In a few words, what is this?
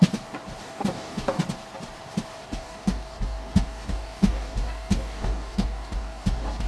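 cloth handling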